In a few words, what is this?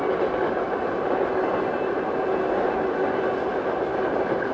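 freight train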